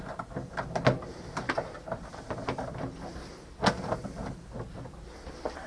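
Light plastic clicks and knocks as the washing machine tub's plastic top cap ring is handled on the rim of the drum opening, with a sharper knock about four seconds in.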